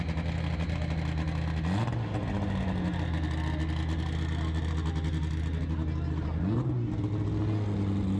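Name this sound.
car engine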